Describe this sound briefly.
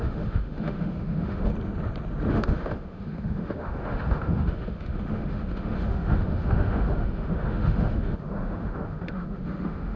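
Wind rushing over the microphone and mountain-bike tyres rumbling over a dirt singletrack, with frequent knocks and rattles as the bike rolls over bumps, roots and rocks.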